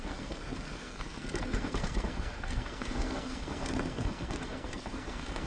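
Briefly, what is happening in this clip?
Trek Slash 8 mountain bike rolling down a dirt singletrack: steady tyre noise on the trail, with the bike rattling in many small clicks and knocks over the bumps.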